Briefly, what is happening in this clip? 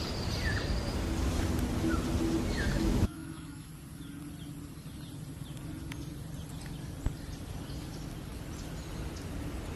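Outdoor field ambience: a rumbling wind-like noise, slowly growing louder, with scattered short bird chirps.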